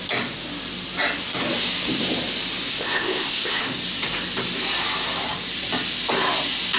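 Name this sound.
hiss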